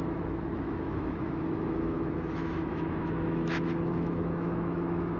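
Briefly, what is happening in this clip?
C8 Corvette's V8 droning steadily at highway cruise, heard inside the cabin over tyre and road noise.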